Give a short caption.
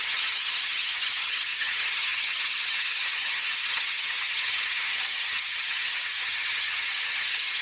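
Fish pieces frying in hot oil in a pan: a dense, steady sizzle.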